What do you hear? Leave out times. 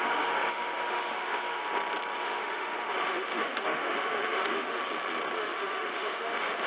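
AM radio static from an Eton receiver tuned to 1110 kHz: a steady crackling hiss, with no programme audio coming through.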